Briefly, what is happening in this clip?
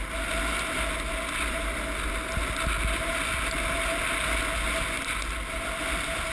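Wind buffeting the microphone of a camera carried down a ski slope, a heavy gusting rumble.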